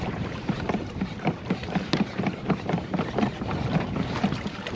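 Choppy sea water slapping and knocking irregularly against the hull of a plastic sit-on fishing kayak, two or three short slaps a second over a steady wash of water noise.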